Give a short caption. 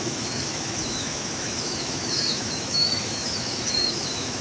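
Small birds chirping over and over in quick, short falling notes above a steady high-pitched drone.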